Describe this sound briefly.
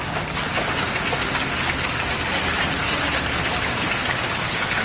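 Steady splashing of falling water from a fountain jet into a shallow pool, with a low rumble beneath.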